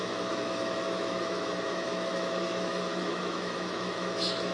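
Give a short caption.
Steady electric hum of an industrial sewing machine's motor running idle while the fabric is arranged, no stitching.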